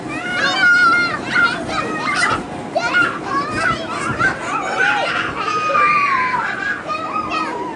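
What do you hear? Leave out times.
A group of young children shouting, squealing and chattering in excited high-pitched voices while they play.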